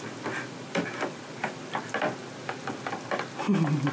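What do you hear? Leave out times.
Robofish toy fish's tail motor clicking: a run of light, irregular ticks.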